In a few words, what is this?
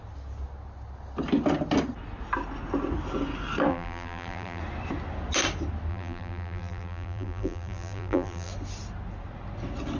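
brad nailer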